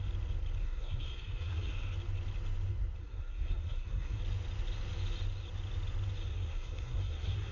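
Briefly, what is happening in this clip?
Car driving along an open road, heard from a camera mounted low on the outside of the car: a loud, steady low rumble of wind and road noise.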